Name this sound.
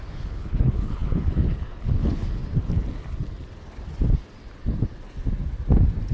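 wind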